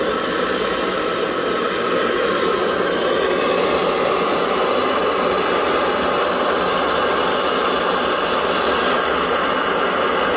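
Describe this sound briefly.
Pressurised kerosene stove burner burning used cooking oil, its flame giving a steady hiss.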